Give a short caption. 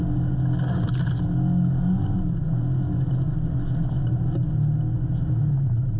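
Side-by-side UTV engine running under way on a snowy track, its note rising and falling with the throttle, heard from inside the open cab.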